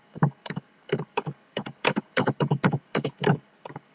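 Typing on a computer keyboard: a quick, uneven run of keystrokes, about four or five a second.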